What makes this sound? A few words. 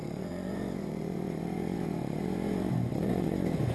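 motorcycle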